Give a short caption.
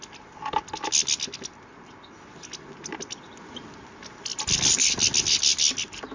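European goldfinches twittering in short, busy bursts.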